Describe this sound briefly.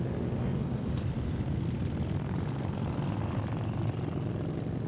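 Many cruiser motorcycles riding past in a long procession, their engines blending into a steady, low-pitched drone that holds level throughout.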